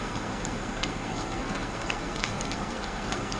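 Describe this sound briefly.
Light metallic clicks and taps as a banjo fitting is turned by hand onto an aluminium fuel filter, over a steady background hiss.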